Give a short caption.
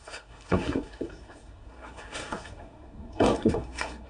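Packaging of a computer speaker set being handled and unwrapped.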